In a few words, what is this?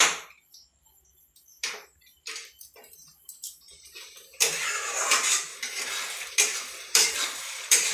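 spatula and kadhai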